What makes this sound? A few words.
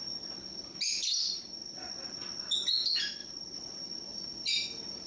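lovebird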